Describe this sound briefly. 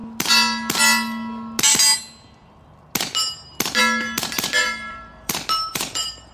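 Suppressed Smith & Wesson FPC 9mm carbine, fitted with a Griffin Armament Revolution 45 silencer, firing a string of shots at steel targets. The shots come in quick bursts with short pauses, and each hit leaves a steel plate ringing and slowly fading.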